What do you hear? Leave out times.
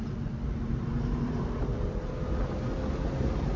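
Car driven at speed on a race track.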